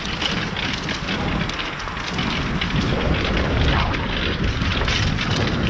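Mountain bike descending a dirt trail: wind buffeting the camera microphone as a low rumble, with tyres rolling over dirt and many short clicks and knocks of the bike rattling over rough ground.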